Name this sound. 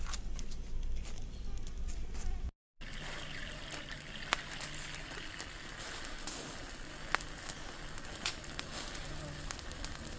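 fire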